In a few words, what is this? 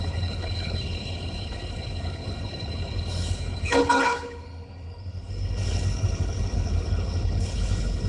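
train horn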